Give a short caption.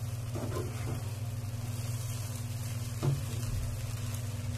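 Poha with peanuts frying in a non-stick pan, sizzling steadily.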